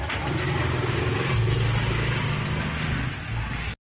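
A steady low machine hum under a broad noise, with one sharp click shortly after the start; the sound cuts off abruptly at the end.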